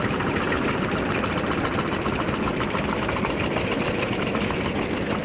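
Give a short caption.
Several vintage Svoboda tractors driving past, their diesel engines running with a steady, even, rapid beat of firing pulses.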